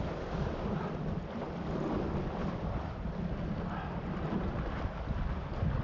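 Wind buffeting the microphone over choppy sea, with the wash of small waves: a steady rushing noise with a low rumble.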